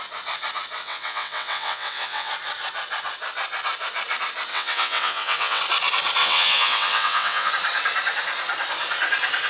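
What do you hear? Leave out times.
Steam locomotive sounds from a Hornby model's DCC sound decoder, played through its small on-board speaker: a rapid steady chuffing rhythm over hiss.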